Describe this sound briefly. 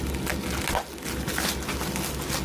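Bubble wrap crinkling as it is unwrapped by hand, with scattered sharp crackles.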